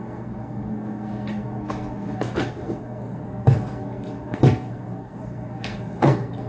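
Several sharp knocks and clicks: small ones about two seconds in, then three louder knocks roughly a second apart in the second half, over a steady low hum.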